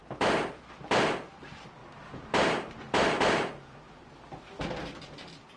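Four loud bangs in two pairs, the two bangs of each pair under a second apart and the pairs about two seconds apart, followed by a few fainter knocks.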